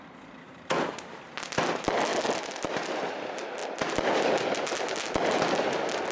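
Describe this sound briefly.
World Class Fireworks Graffiti, a 200-gram 15-shot consumer firework cake, firing.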